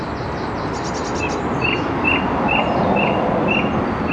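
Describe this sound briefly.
Water swishing around a wader's legs, swelling and easing as he pushes upstream through knee-deep river water. Over it, small birds sing from the banks.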